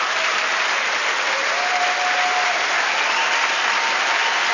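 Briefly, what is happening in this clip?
Concert-hall audience applauding.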